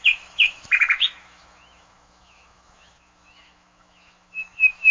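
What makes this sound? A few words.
bird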